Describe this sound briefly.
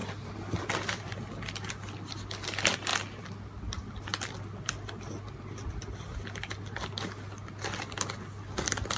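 Plastic poly mailer bag crinkling as it is handled and cut open with scissors, with irregular rustles and sharp crackles over a faint steady hum.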